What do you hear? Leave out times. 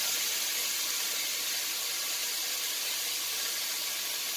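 Marinated pork chops sizzling with a steady hiss in a hot dry pan with no oil.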